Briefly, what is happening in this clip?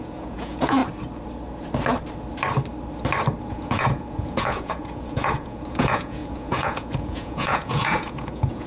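Kitchen knife chopping on a wooden cutting board.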